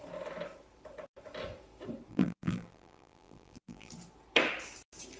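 Scattered handling noises of paper cards on a cloth-covered table: light rustles and a few knocks, with one louder, brief rustle about two-thirds of the way through.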